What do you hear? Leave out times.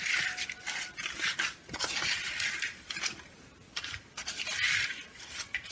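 A spoon stirring and scraping a mixture of fried brinjal and sprats in an earthenware clay pot: repeated, irregular scraping strokes with sharp clicks of the spoon against the pot.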